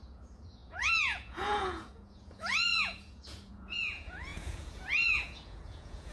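A very young kitten mewing repeatedly: about six thin, high-pitched cries, each rising and then falling in pitch, roughly a second apart.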